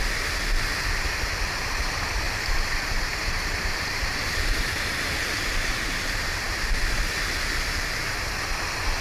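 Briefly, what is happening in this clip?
Whitewater rapids rushing steadily around a kayak.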